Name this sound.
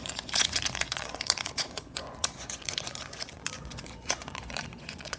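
candy wrapper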